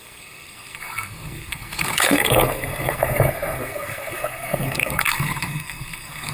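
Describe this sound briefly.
Sea kayak capsizing and being rolled back up: splashing.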